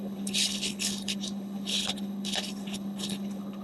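Football trading cards being handled and slid through the hands: soft swishes of card stock, with two short sharp clicks about two and two and a half seconds in.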